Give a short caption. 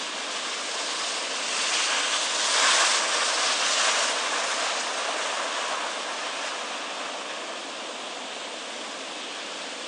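Heavy ocean surf breaking and rushing onto the shore as a steady hiss of foam.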